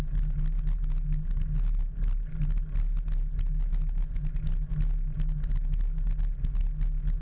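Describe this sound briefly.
Steady low rumble of wind and road vibration picked up by a camera mounted on a bicycle's handlebars while riding on asphalt.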